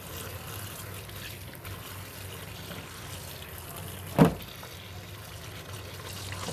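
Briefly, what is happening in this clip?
Tap water running into a plate of mushrooms in a stainless steel sink as hands rub and rinse them.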